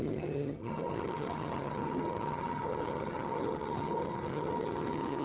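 Steady running noise of workshop machinery with a thin, even whine, changing abruptly about half a second in.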